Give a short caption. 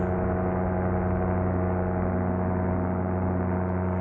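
Paramotor engine and propeller running at a steady cruise setting in flight, a constant low drone that holds one pitch.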